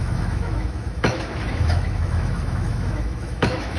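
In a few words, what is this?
pile driver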